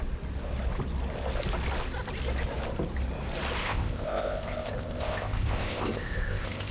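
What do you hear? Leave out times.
Outdoor ambience dominated by a steady low rumble of wind on the microphone.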